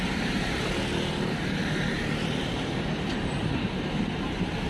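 Busy city street: a steady wash of road traffic, with vehicle engines running by.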